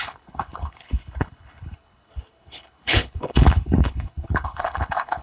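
Irregular soft knocks and rustling as a rubber dumbbell treat toy for dogs is handled and bumped on a carpet, with one louder knock about halfway through.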